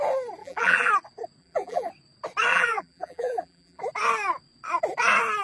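A baby crying in repeated short cries, about one a second, each rising and falling in pitch.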